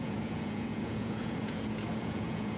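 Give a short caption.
A steady mechanical hum in the background, with a few faint light clicks of a wheel-hub nut and cotter pin being handled.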